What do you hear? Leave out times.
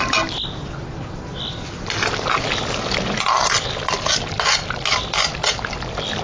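A perforated metal skimmer clinking, tapping and scraping against an aluminium cauldron as carrots, raisins and rice are layered over simmering meat broth, with the metal briefly ringing a couple of times.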